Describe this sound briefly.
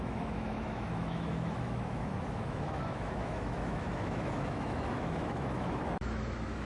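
Steady road traffic noise: the running hum of car engines and tyres.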